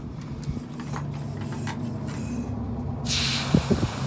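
About a second of loud hiss with a few soft knocks, starting a little over three seconds in, as a rubber scooter inner tube is handled close by. A steady low hum runs underneath.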